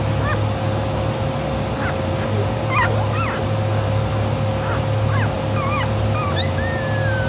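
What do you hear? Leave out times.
Newborn English bulldog puppies squeaking and whining.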